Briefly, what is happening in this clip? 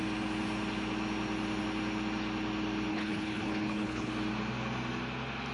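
Truck engine running steadily to drive a truck-mounted self-loader crane's hydraulics as the boom moves.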